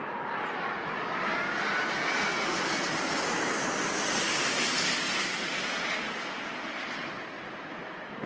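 Airbus A380-800 on final approach, its four Rolls-Royce Trent 900 turbofans passing low overhead: a loud jet rumble and rush that swells to its loudest about three and a half to four and a half seconds in as the plane passes directly above, then slowly fades as it moves away toward the runway.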